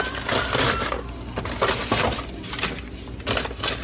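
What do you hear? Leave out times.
Irregular knocks, clatter and rustling of assorted kitchen clutter (plastic trays, disc cases, small boxes) being taken off a cabinet shelf and set down on a pile.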